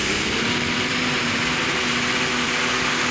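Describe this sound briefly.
Modified pulling tractor's engine running flat out as it drags the weight sled, with a high whine climbing steadily in pitch.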